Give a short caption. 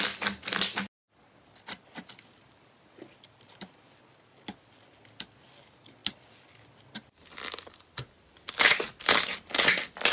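Slime being squeezed, kneaded and poked by hand: dense crackling and popping as trapped air bubbles are squashed out.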